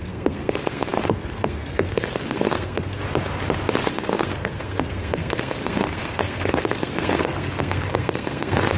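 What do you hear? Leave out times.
Rain falling.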